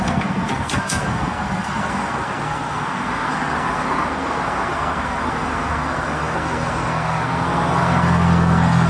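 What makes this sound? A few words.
vehicle engine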